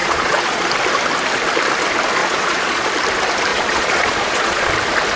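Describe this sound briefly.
Shallow stony brook rushing and splashing over rocks and small rapids, a steady water noise.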